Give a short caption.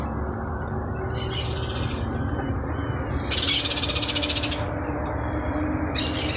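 Wild birds calling at a lagoon.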